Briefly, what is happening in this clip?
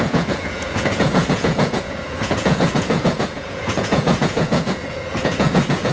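Amtrak Silver Star passenger train passing close by: a low diesel locomotive rumble as it arrives.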